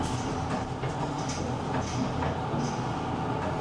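A 1971 Asea-Graham inclined elevator car running along its rails, heard from inside the car: a steady low rumble with short, high-pitched ticks that recur irregularly about twice a second.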